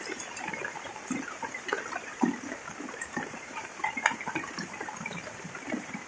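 Light rain falling, a faint even hiss with irregular drops hitting close by.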